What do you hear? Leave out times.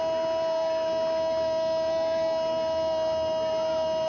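A football commentator's goal cry for a converted penalty.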